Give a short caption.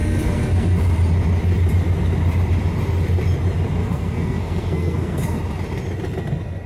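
VIA Rail F40PH-2D diesel locomotive, powered by a 16-cylinder EMD 645 engine, approaching and passing with its passenger cars.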